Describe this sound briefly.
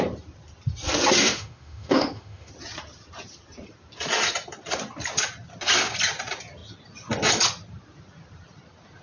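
Cardboard box and foam packing rustling and scraping as a boxed winch is unpacked by hand, in irregular bursts with sharp knocks between.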